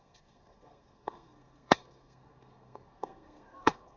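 Tennis ball being struck with racquets and bouncing on a hard court during a rally: a softer knock followed by a loud sharp strike, twice, about two seconds apart.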